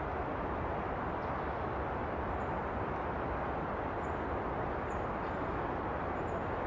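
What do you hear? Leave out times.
Steady rushing background noise.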